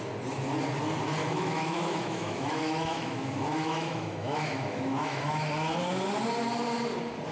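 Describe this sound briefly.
Several radio-controlled off-road racing cars, their motors revving up and down over and over and overlapping as the cars accelerate and brake around the track.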